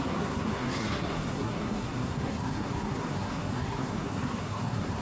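A steady hiss of outdoor background noise, with one short arched squeal from a macaque about half a second in.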